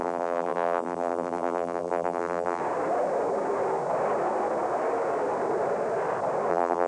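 F-4 Phantom's jet engines running at full takeoff power just after a catapult launch from an aircraft carrier: a loud, steady rushing noise.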